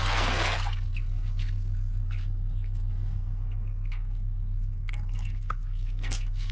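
Water splashing for about a second, then scattered wet squelches, drips and small knocks over a steady low hum.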